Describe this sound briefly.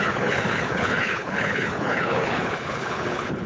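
Amtrak Acela Express trainset passing close by at high speed.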